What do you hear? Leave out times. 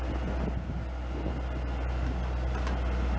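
Bobcat S185 skid-steer loader's diesel engine running steadily under hydraulic load while it works a Bobcat 911 backhoe attachment. A few short, sharp knocks and scrapes come through as the bucket digs into soil and stones.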